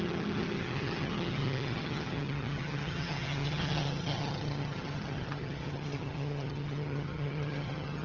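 Motorcycles passing close by, their engines a steady low hum that eases off slightly in the second half.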